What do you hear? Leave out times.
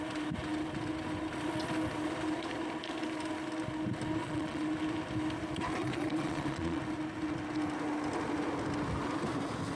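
Riding noise of an Aostirmotor S17 e-bike picked up by a chest-mounted action camera.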